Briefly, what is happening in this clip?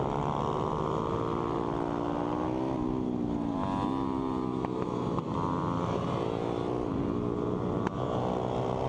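Stomp 140 pit bike's single-cylinder four-stroke engine at race pace, heard from on board: the revs climb through the gears and drop sharply again and again as it brakes and shifts down for corners.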